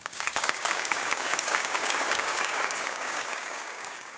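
Audience applauding, many hands clapping, building quickly to a steady level about half a second in.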